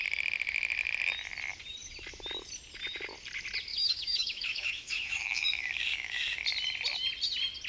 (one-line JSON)
{"title": "Gmina Tykocin, Poland - great reed warbler and marsh frogs soundscape ...", "date": "2014-05-13 04:47:00", "description": "Kiermusy ... great reed warbler singing ... frog chorus ... sort of ... pond in hotel grounds ... open lavalier mics either side of a furry table tennis bat used as a baffle ... warm sunny early morning ...", "latitude": "53.21", "longitude": "22.71", "altitude": "103", "timezone": "Europe/Warsaw"}